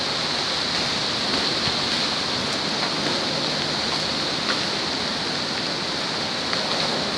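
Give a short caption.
Fountain water splashing and falling into its pool, a steady hiss.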